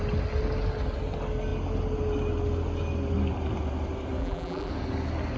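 A heavy diesel engine running steadily: a continuous low rumble with a faint steady whine above it.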